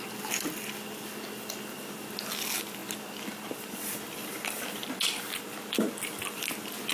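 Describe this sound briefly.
A person eating, biting and chewing food with faint scattered crunches and clicks.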